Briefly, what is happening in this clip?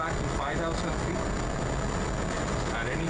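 Steady, loud rumble and hiss of a Boeing 777 flight simulator's cockpit sound, its reproduced engine and airflow noise running unchanged throughout, with faint voices at times.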